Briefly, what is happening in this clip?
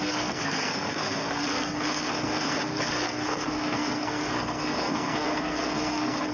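1999 Mariner 15 hp short-shaft outboard running steadily with the boat under way.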